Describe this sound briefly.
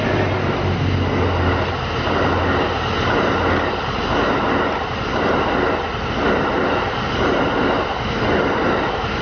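EF81 electric locomotive and its E26 series passenger coaches passing at speed.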